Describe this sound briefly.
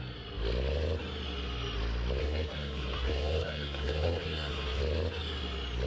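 Scania 124's six-cylinder diesel engine running, heard at the exhaust pipe, back in running order after standing for 14 years. It idles steadily.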